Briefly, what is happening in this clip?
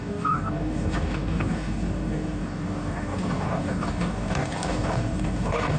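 Backhoe loader's diesel engine running steadily while it digs, its note shifting slightly a few times as the hydraulics work. The bucket scrapes and knocks against soil and roots.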